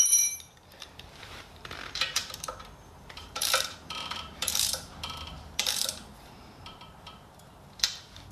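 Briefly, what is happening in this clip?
Scattered clinks, taps and clicks of metal parts and hand tools as a cover and its bolts are fitted back onto a 1981 Honda Goldwing GL1100 engine.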